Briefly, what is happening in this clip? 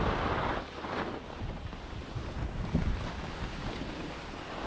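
Wind buffeting the microphone of a camera moving downhill on skis, mixed with the rushing hiss of skis sliding over packed snow.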